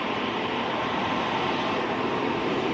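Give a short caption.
Airbus KC-30A (A330-200 MRTT) tanker taxiing, its twin turbofan engines running steadily at low taxi power. The sound is a constant rushing drone with a faint whine.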